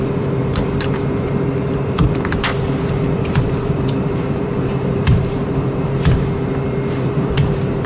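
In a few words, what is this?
hoof knife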